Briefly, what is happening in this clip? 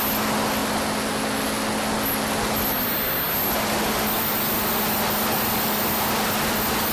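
Electric pusher motor and propeller of a Mako FPV flying wing, heard through its onboard camera in flight.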